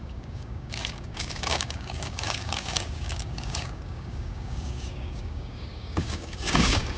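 Plastic bag around a new brake rotor crinkling and rustling as it is handled, in many short strokes. The handling gets louder about six seconds in, when the cardboard box is handled.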